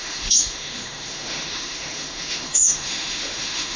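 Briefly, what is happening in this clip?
Caged sunbird (kolibri sepah raja) calling in short, high chirps that each drop in pitch.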